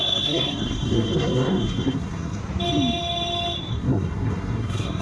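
Vehicle horn blowing a steady held note, cutting off under a second in and sounding again for about a second near the middle, over a steady low rumble of street traffic.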